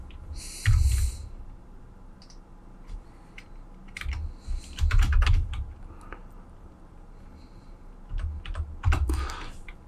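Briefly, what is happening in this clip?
Computer keyboard typing in a few short runs of keystrokes separated by pauses.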